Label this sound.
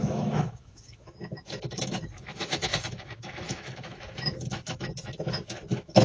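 lathe chuck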